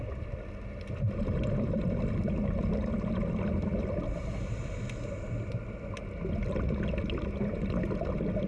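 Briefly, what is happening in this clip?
A scuba diver breathing, heard underwater.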